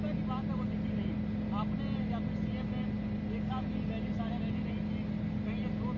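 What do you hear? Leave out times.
Steady drone of a small aircraft in flight, heard inside its cabin, with a strong low hum; a voice is faintly audible under it.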